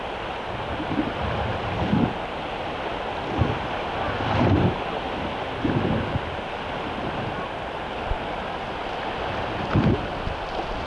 Jūrmala, Latvia, on the shore
hydrophones buried in the sand on the seachore, near the water
22 August 2015, 10:00